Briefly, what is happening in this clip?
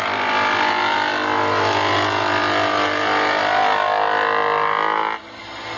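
Old cast-iron thickness planer running under power and planing a board: a steady mechanical whine with several shifting tones over the noise of the cut.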